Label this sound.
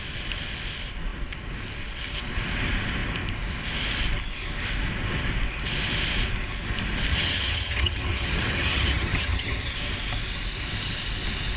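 skis on snow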